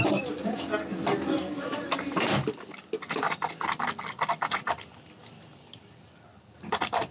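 A metal spoon clicking and scraping in a container as it stirs and scoops coconut oil mixed with turmeric. It comes in quick runs of taps, goes quiet about four and a half seconds in, and picks up again near the end.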